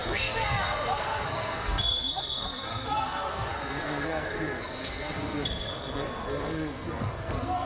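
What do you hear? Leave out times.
Basketball game in a gym: the ball bouncing on the court amid spectators' and players' voices, echoing in the large hall.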